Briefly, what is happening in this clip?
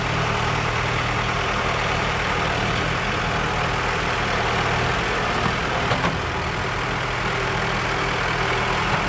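Mahindra four-wheel-drive tractor's diesel engine running steadily as the tractor pushes a front-loader bucket of dirt.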